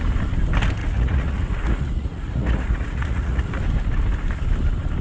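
Wind noise on the camera microphone and a mountain bike's tyres and frame rattling over a rocky dirt trail at speed, with scattered sharp clicks and knocks, the sharpest about half a second in.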